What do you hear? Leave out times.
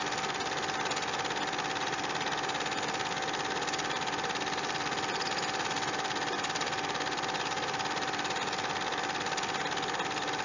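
A steady machine-like whirring drone over hiss, unbroken.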